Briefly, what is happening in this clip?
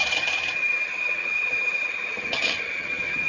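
Electric hand mixer switched on, quickly spinning up to a steady high whine as its beaters whip a shortening frosting base, with a few brief louder rasps from the beaters in the bowl.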